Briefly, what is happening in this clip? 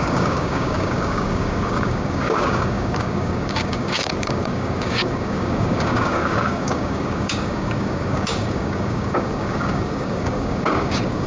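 Hero Honda Karizma's single-cylinder engine idling steadily, with a scatter of sharp clicks and knocks.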